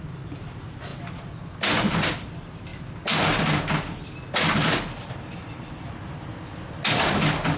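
Overhead garage door hardware rattling and clanking in four short bursts, about two, three and a quarter, four and a half and seven seconds in.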